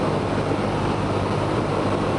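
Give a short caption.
Cessna 172's piston engine and propeller droning steadily, heard inside the cockpit with the rush of airflow over the cabin.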